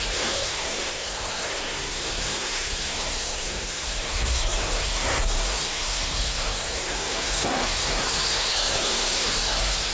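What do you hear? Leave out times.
Steady outdoor hiss with an unsteady low rumble: wind on the microphone in an open field.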